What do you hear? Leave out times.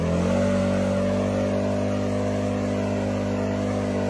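Handheld leaf blower running.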